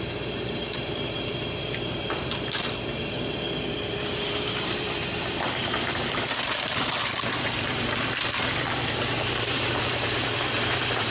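Breaded chicken pieces going into hot canola oil, which bubbles and sizzles. The sizzle swells from about four seconds in, with louder spells of crackling as pieces go in, from about six to eight and a half seconds.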